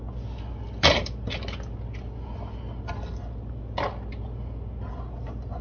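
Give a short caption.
Kitchen knife chopping onion on a plastic cutting board.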